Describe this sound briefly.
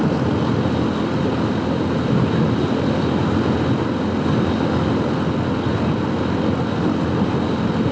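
Strong wind rushing over the microphone, steady and loud, over the Honda Super Cub C125's 125 cc single-cylinder engine running flat out in fourth gear. The engine is under heavy load: a strong headwind holds the bike at about 45 mph.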